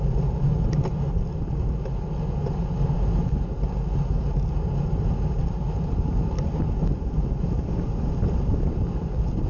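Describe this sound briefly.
Steady wind rushing over the microphone of a handlebar-mounted camera, with a road bike's tyres rumbling on a tarmac lane at speed.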